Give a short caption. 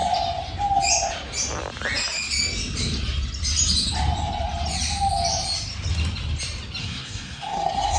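A flock of zebra finches calling in quick, high, nasal chirps.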